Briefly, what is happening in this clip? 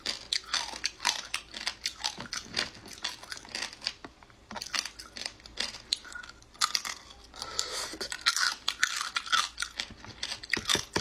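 Close-up eating sounds of a person biting and chewing marinated shrimp: wet chewing with clusters of quick, crisp crunches, coming in bouts with brief pauses between.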